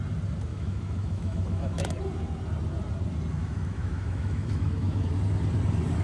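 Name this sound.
traffic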